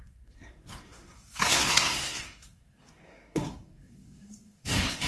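Coarse orchid potting mix of bark chips and small pebbles rattling and crunching as it is tipped out of a small pot onto a table and spread by hand: a short burst about one and a half seconds in, a click a little after three seconds, and another burst near the end.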